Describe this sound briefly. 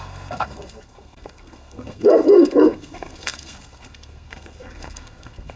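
Tom turkey gobbling several times.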